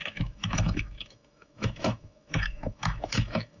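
Typing on a computer keyboard: a run of key clicks, with a pause of about half a second a little over a second in.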